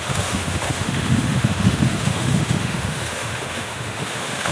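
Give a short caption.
River water rushing and splashing over a rock ledge at a small falls, a steady rush.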